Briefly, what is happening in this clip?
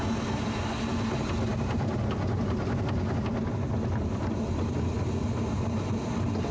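Diesel engine of a 15-inch gauge miniature railway locomotive running steadily.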